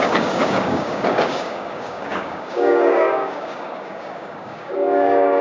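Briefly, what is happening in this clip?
NJ Transit commuter train running away down the line.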